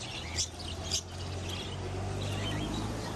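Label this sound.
budgerigar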